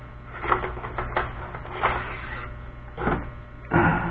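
Small cardboard box being opened and plastic drone propellers slid out and handled: a handful of short rustles and scrapes, the last near the end the loudest, over a steady low mains hum.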